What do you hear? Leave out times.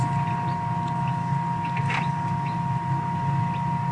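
Egg incubator's fan motor running with a steady hum and two steady tones over it.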